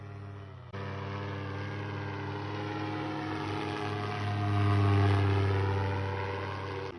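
Paramotor's propeller engine droning faintly as it flies past overhead, growing to its loudest about four and a half seconds in and then easing off. The drone comes in about half a second in and cuts off suddenly near the end.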